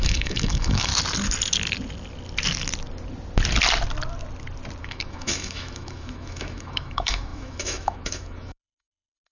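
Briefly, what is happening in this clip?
Wet squelching and dripping as soaked gelatin sheets are squeezed out by hand and dropped into a glass bowl.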